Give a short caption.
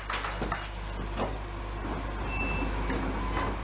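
Rear-loader garbage truck with its engine running steadily and its hydraulics working the rear bin lifter and compactor, as wheelie bins are lifted and tipped into the hopper.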